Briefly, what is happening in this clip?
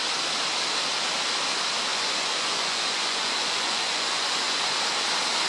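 Shallow mountain stream rushing and splashing over rocks in a steady white-water hiss, with a faint steady high tone under it.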